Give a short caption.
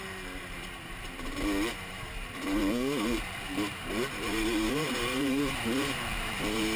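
Dirt bike engine revving up and down as it is ridden, the pitch repeatedly climbing and falling with the throttle.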